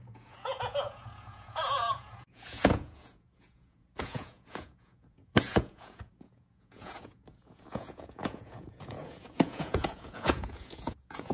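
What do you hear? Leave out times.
Toy packaging being handled and opened: scattered clicks and clunks.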